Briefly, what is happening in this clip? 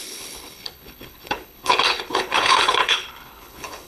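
Metal parts of a Suzuki Hayabusa engine clinking and rattling as they are handled and pulled from the engine cases during teardown.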